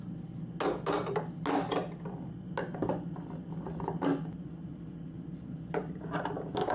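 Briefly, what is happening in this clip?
Plastic toy marble-run pieces being pressed and snapped together, giving irregular sharp clicks and knocks, some in quick runs.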